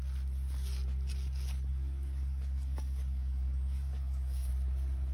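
A steady low machine-like hum throughout, with scraping and a few light knocks as a machete blade trims soil and roots off a banana corm.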